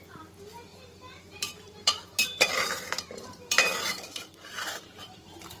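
Slotted metal skimmer clinking and scraping against an aluminium pressure cooker while it scoops boiled jackfruit pieces through their cooking water. A few sharp clinks and splashy bursts of liquid come through the middle.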